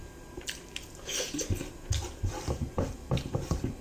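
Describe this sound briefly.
A person chewing and eating rice with fried egg and dal.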